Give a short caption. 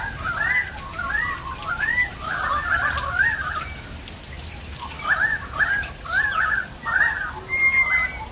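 Australian magpies singing.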